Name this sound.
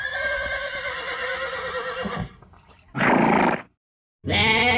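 horse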